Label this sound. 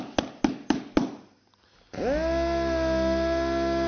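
power tool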